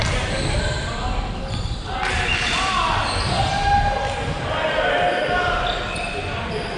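Volleyball players calling out to each other in a large echoing gym, with a volleyball bouncing on the hardwood floor. A short, high, steady whistle blast sounds near the end.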